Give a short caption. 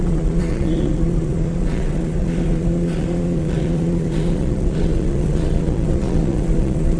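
Heavy vehicle's diesel engine, the crane's or the truck's, running steadily at a constant low hum.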